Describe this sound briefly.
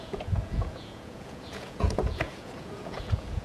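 Hands handling a car's lowered plastic glovebox and its contents: scattered clicks and knocks with a few dull thumps.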